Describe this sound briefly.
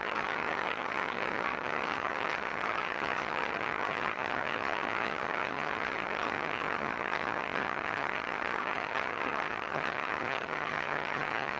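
Theatre audience applauding steadily, a dense sustained clapping that holds the same level throughout.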